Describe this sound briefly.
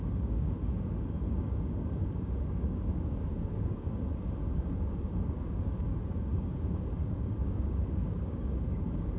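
Steady road and tyre rumble with engine noise, heard inside a car's cabin while driving.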